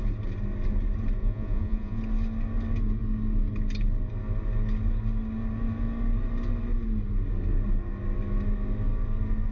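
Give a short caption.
Citroën AX Sport rally car's four-cylinder engine running hard, heard from inside the cabin over heavy road and tyre rumble. The revs hold mostly steady, dipping briefly a few times, and there are a couple of short sharp ticks.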